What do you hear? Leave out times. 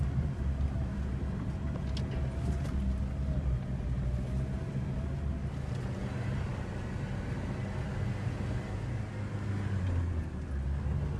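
Jeep 4x4 driving slowly over a rutted, muddy forest track, heard from inside the cabin: a steady low engine and road drone, with a few sharp knocks as the vehicle jolts along.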